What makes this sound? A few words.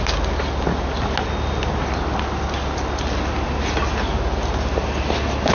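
knocks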